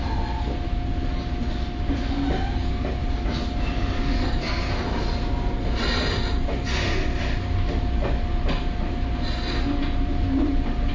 Yingge Dist., New Taipei City - the train
In the train compartment, The passage between the carriage and the carriage, Binaural recordings, Sony PCM D100+ Soundman OKM II